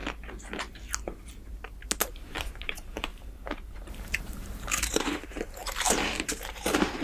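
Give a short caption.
Close-miked chewing of a mouthful of soft chocolate dessert.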